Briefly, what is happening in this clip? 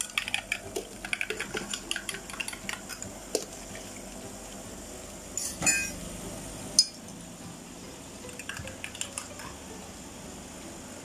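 Metal utensils and cups clinking and clattering while drinks are mixed, with liquid being poured.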